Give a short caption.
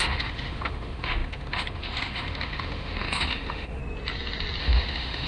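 Handling noises inside a car during window tinting: scattered small clicks and knocks.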